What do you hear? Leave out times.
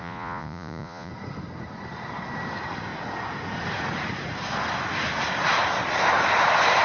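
Airbus A320 jet engines during the landing roll.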